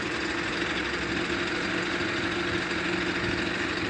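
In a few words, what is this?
bus engine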